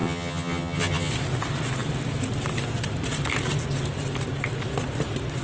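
Dry sand-cement lumps being crushed by hand into a metal bowl: gritty crackling with scattered small clicks as pieces snap and fall, and one sharper crack about three and a half seconds in.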